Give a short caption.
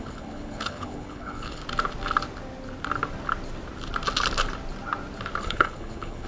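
Bubble wrap crinkling and rustling in irregular crackles as it is handled and pulled off a small cardboard box.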